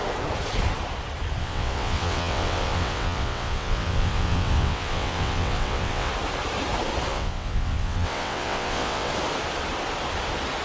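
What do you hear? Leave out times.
Strong wind buffeting the microphone over the wash of a choppy sea.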